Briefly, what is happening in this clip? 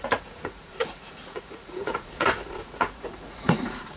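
Hard plastic clicks and knocks as the clear cover of an LED warning light bar is handled and fitted onto its base.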